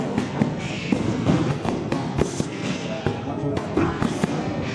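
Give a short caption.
Boxing gloves punching focus mitts: a quick, irregular run of sharp smacks, with voices in the background.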